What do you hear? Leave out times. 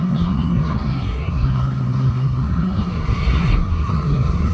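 Birds chirping now and then.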